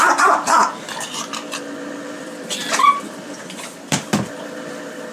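French bulldog giving three quick barks, then a short, higher-pitched cry about two and a half seconds in, followed by two sharp knocks.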